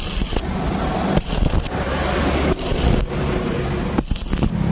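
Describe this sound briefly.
Stick (MMA) arc welding on thin galvanized square tubing: the arc crackling and sputtering steadily.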